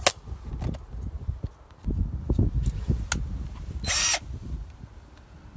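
Cordless drill with a screwdriver bit working the screw of a doorbell button, running in short spurts with clicks and knocks. A brief high whir about four seconds in.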